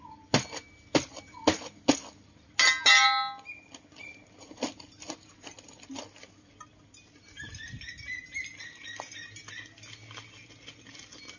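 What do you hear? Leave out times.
A long-handled metal shovel digging into soil and knocking against the ground.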